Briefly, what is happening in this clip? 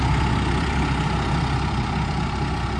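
Kubota tractor's diesel engine running steadily while its front-end loader handles heavy sawmill parts.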